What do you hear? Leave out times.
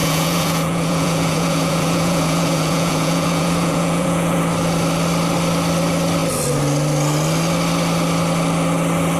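Diesel engine of a Case earthmoving machine running steadily as it travels.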